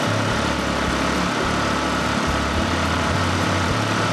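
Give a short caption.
Small Honda inverter generator's engine running steadily, its side cover removed so the engine is exposed.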